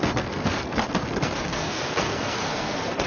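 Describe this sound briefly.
Strong wind buffeting the microphone of a phone on the open deck of a moving ferry, a loud, constant rush broken by rapid crackling gusts, with the wash of the ferry's wake underneath.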